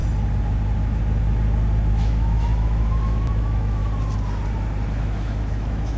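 BMW M6 Gran Coupe's twin-turbo V8 idling steadily, a low even rumble with no revving. A faint tone slowly rises and falls in pitch behind it.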